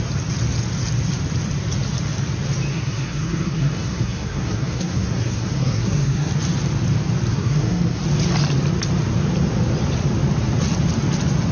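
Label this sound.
background noise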